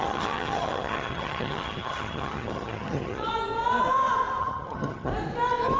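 A person yelling: one long shout held at a steady pitch for over a second, starting a little past halfway, and another starting right at the end.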